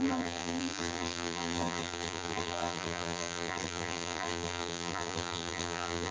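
Metal spoon scraping and clicking against a stainless steel mesh sieve while wet ground crab paste is pressed through it: faint, irregular small clicks.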